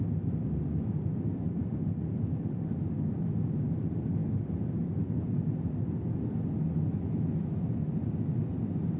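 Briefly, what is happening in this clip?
Jet airliner cabin noise during the climb after takeoff: a steady, loud roar of engines and rushing air, heard from inside the cabin by a window.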